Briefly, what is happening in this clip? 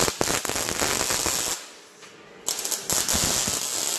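MIG welder's arc crackling steadily as steel is welded onto a pickup's frame, in long runs with three short pauses between welds.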